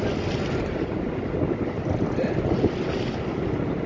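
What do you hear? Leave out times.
Steady wind buffeting the microphone over the running of a sport-fishing boat and the sea around it, an even, unbroken noise with no distinct events.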